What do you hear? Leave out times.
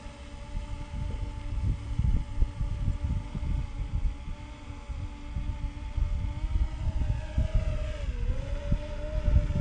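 DJI Phantom 3 Professional quadcopter hovering.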